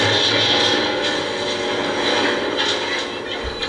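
Piano crashing down in a TV drama scene: a sudden crash, then its jangled strings and wood ringing on and slowly dying away.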